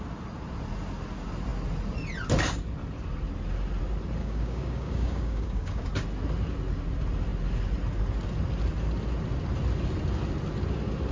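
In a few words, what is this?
minibus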